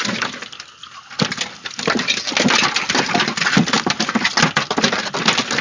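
Small basa and cá hú (pangasius catfish) thrashing and splashing as they are handled, a fast irregular patter of slaps and splashes starting about one and a half seconds in.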